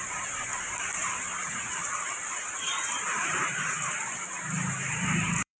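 Heavy rain falling on a wet cement courtyard, a faint steady hiss that cuts off suddenly near the end.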